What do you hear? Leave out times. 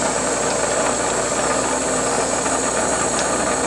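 Glassworking bench torch burning with a steady hiss over a steady hum.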